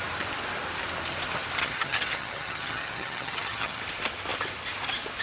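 Steady outdoor background noise with scattered light clicks and crackles throughout.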